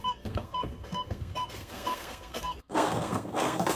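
Supermarket checkout flatbed barcode scanner beeping over and over as an item is swiped back and forth across it, with short beeps about two or three a second. Shortly before the end the beeping stops and a loud rushing noise takes over.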